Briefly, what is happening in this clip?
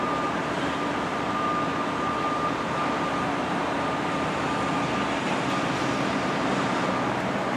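Steady outdoor rumble of distant construction machinery and traffic.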